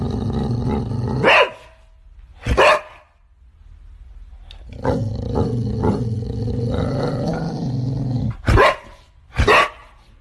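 Boxer dog growling in two long, low rumbles, each followed by sharp single barks: one bark at the end of the first growl and another about a second later, then two barks about a second apart after the second growl.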